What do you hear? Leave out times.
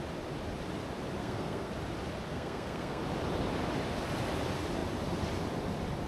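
Sea waves breaking and washing onto a sandy beach.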